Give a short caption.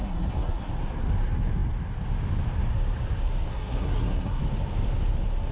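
Airflow rushing over the microphone of a hang glider in flight: steady, loud wind noise, with a faint high tone that wavers slightly in pitch throughout.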